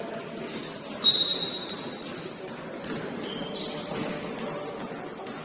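Basketball sneakers squeaking on a gym floor during play, many short high squeaks over the hubbub of a large hall, with a basketball bouncing. About a second in comes one longer, steady high squeal that is the loudest sound.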